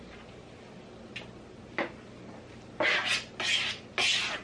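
A spoon stirring thick ricotta cheese filling in a bowl: two light clicks against the bowl, then about three scraping strokes in the last two seconds.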